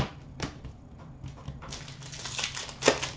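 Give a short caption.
Trading cards being handled.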